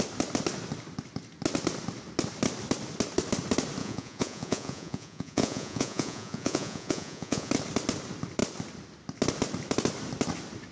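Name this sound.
fireworks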